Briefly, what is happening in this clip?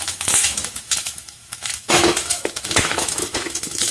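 Whole spices (cumin, mustard and fennel seeds) crackling and popping in hot ghee in a steel pot, with sharp clicks.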